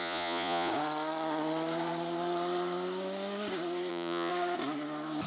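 Volkswagen Polo GTI R5 rally car's turbocharged four-cylinder engine accelerating hard past on tarmac, the pitch climbing steadily and dropping briefly at quick upshifts about three and a half and four and a half seconds in.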